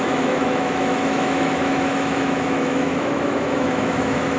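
JCB crawler excavator's diesel engine running steadily as it digs: a constant, even hum.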